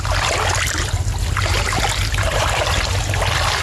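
Shallow pond water swishing and lapping as a person wades through it, pushing a metal pot along the surface, over a steady low rumble.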